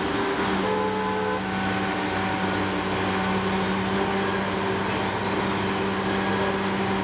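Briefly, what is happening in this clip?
Hitachi ZX800 excavator's large diesel engine running steadily at working revs.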